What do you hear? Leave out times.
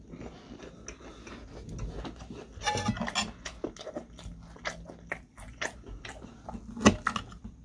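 Close-up chewing and crunching of crispy breaded fried chicken (chicken katsu): many small crunches and mouth clicks.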